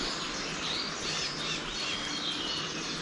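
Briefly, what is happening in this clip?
Woodland birds singing, several short high chirps and warbles over a steady hiss.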